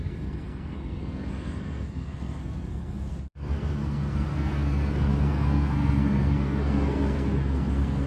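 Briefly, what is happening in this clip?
A motor vehicle's engine humming steadily.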